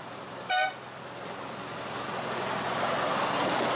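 A brief, loud horn toot from a 7¼-inch gauge diesel-outline miniature locomotive about a second in, followed by the locomotive and its passenger cars running past close by, growing steadily louder as they near.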